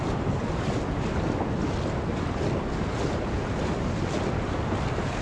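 Ocean surf washing over the shallows, with wind buffeting the microphone: a steady rush of water and wind noise.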